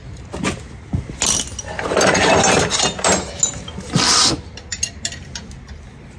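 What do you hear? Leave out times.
Metal hand tools and parts clinking and clattering.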